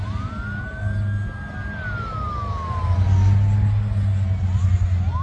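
Emergency vehicle siren wailing over a steady low rumble. It rises sharply soon after the start, holds high for about a second and a half, falls slowly over the next two seconds, and rises again near the end.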